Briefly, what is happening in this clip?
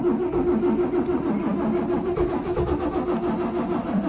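Old Toyota Land Cruiser's carburetted engine cranking on the starter after a long lay-up, primed with fuel poured straight into the carburettor.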